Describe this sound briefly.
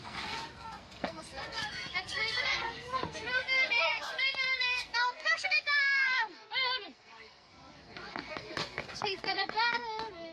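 Young children's voices: high-pitched, excited chatter and calls while they play.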